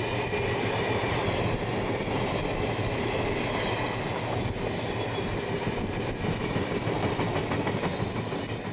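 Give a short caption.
Diesel-hauled passenger train passing.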